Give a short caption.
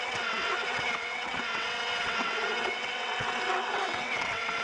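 Electric motor of a battery-powered Lego Duplo toy train running steadily with a wavering gear whine, wheels clicking over the plastic track, heard close up from on board.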